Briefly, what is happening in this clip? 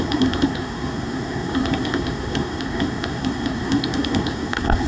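A momentary push-button switch on a homemade LED telegraph, tapped again and again by thumb. Each press and release gives a soft click, in an irregular rhythm.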